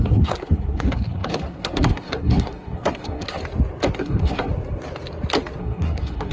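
Footsteps on a wooden boardwalk, about two steps a second, each a sharp knock on the planks. Wind rumbles on the microphone, strongest around the start.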